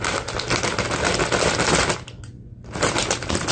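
Plastic candy bag crinkling as it is handled and shaken, a dense run of crackling clicks that stops for about half a second about two seconds in and then starts again.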